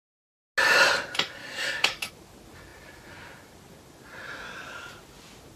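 A woman breathing deeply: a sharp intake of breath about half a second in, then slow, faint breaths out.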